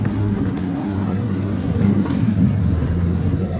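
Supercar engines idling steadily side by side at a drag-race start line, with crowd voices chattering over them.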